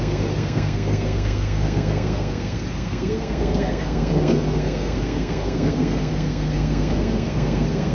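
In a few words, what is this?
background rumble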